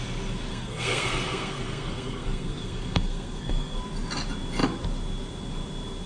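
A person's sharp intake of breath about half a second in, then a few faint clicks and knocks over a steady low room hum.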